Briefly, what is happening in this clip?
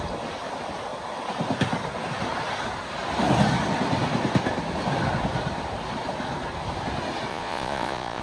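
An Indian Railways passenger train running past on the adjacent track, its coach wheels clattering over the rail joints in a continuous rumble.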